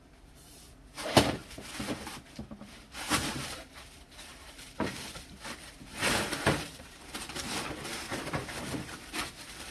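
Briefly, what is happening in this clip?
Knocks and rustling from someone moving about and handling things off camera while chasing a June bug.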